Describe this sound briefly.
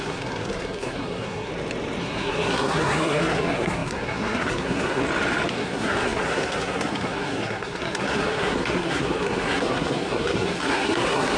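Road traffic.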